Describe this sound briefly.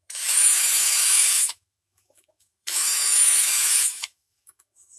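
Cordless drill spinning a sharpening bit against a chainsaw chain's cutting teeth, sharpening one tooth at a time.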